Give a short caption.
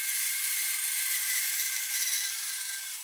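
Band saw cutting through a wooden board.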